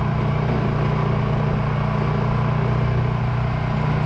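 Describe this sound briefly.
Polaris Sportsman 570 ATV's single-cylinder engine running steadily at an easy trail pace.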